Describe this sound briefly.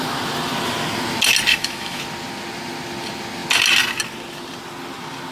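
Vintage Doppelmayr platter lift running: a steady mechanical hum of the moving haul rope and drive, with several faint steady tones.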